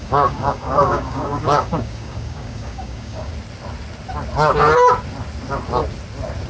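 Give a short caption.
A flock of Canada geese honking, many short calls coming in quick clusters with brief lulls between them.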